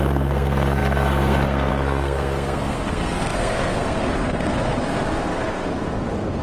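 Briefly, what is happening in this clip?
Helicopter hovering close overhead.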